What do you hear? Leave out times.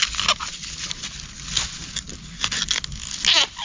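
Young wild ruak bamboo shoots being snapped off and torn by hand, a run of short cracks and tearing with dry bamboo litter crackling.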